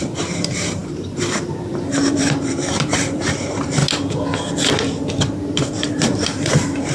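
Plastic and metal parts of a photocopier drum unit being handled and pushed into place by hand: rubbing and scraping with scattered clicks, two sharper clicks about four and five seconds in.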